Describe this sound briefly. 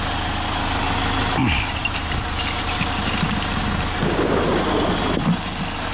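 Small Hyundai truck's engine idling steadily.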